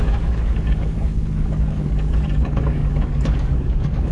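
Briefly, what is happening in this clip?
Vehicle driving slowly on a gravel forest track, heard from inside the cab: a steady low rumble of tyres and engine.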